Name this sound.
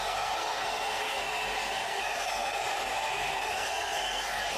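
hair dryer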